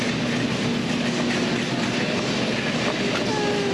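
Wheels of a pushed cart rattling steadily as it rolls over a tiled floor.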